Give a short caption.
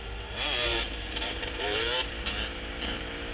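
Dirt bike engine revving up and down in uneven bursts.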